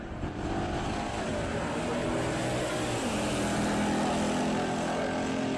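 Two V8 muscle cars launching side by side at full throttle down a drag strip, their exhausts growing louder, with one engine's pitch dropping about three seconds in.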